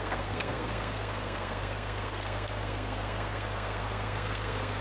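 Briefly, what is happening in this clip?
Water rushing through a breached beaver dam over the steady running of a compact tracked excavator's diesel engine.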